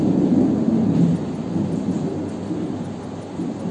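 A low rumbling noise that swells just after the start and slowly fades over the following few seconds.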